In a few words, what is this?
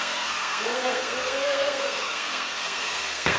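power tool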